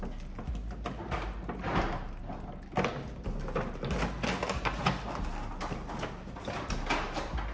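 Crackling and clicking of a clear plastic ornament container being handled and opened, with tape being peeled off, in a run of irregular crinkles and snaps.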